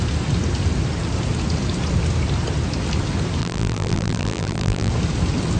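Steady hiss of water, spread evenly with no distinct events.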